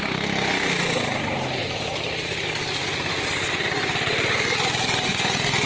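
Small gas engine of an off-road go-kart running with a fast, rapid low putter as the kart drives around on dirt.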